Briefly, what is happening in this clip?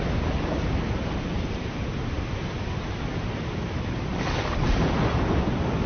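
Continuous storm ambience of wind and sea waves, with several surges and low rumbles of thunder.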